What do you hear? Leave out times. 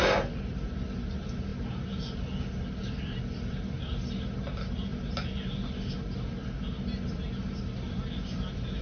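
A spatula knocking rapidly against a bowl as food is worked out of it.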